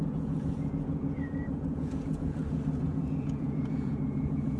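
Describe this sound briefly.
Steady engine and road noise of a Honda minivan driving along, heard from inside the cabin as an even low drone.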